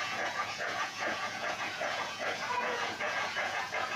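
Large steel tailoring scissors cutting through dhoti cloth: a faint, quick, even run of crisp snips.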